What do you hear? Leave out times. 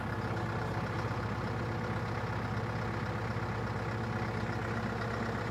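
Scania Super 50 truck's diesel engine running steadily at idle while the aerial lift's boom is raised.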